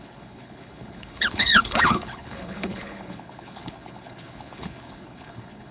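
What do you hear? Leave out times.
Guinea pigs squeaking in a squabble.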